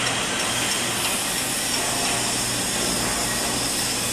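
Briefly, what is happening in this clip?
Steady workshop noise in a steel fabrication shop: a constant low machinery hum under a hiss.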